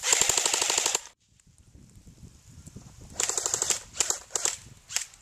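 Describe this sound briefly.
Airsoft guns firing.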